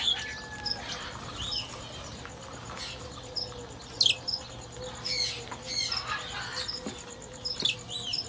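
Small aviary birds chirping: many short high calls, some sweeping down in pitch, with one sharper, louder high call about four seconds in.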